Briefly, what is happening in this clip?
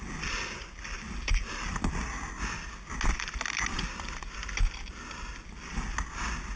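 Ice-axe picks and crampons striking into the water ice of a frozen waterfall.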